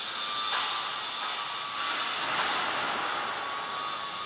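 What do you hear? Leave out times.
Steady industrial shop noise: an even, loud rushing hiss of running machinery, with a faint steady high whine through it.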